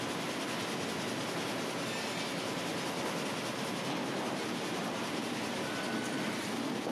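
Esterer HDSN frame-saw line running: a loud, steady clatter of sawmill machinery and roller conveyors as a sawn cant is carried along. Near the end a steady whine sets in.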